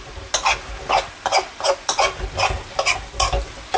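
A metal spoon scraping and clinking against a steel karahi while stirring minced beef and chopped tomatoes as they fry, with irregular strokes two or three a second.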